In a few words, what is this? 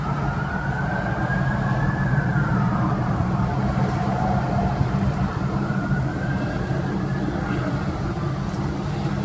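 siren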